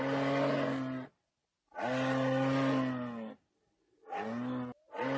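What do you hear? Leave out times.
Deer calling.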